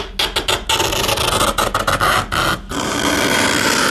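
Razor blade scraping lines into the metal back panel of a Vivo X20 Plus phone: a quick run of short scratchy strokes, then one longer, steady scrape near the end.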